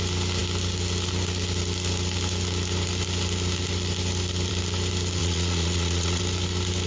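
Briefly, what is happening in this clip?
Continuous flux-cored arc welding with Lincoln NR-305 5/64-inch self-shielded wire at about 28.8 volts: a steady, unbroken crackle and sizzle of the arc over a constant low hum.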